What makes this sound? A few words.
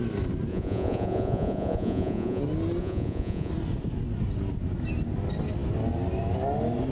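motorcycle engine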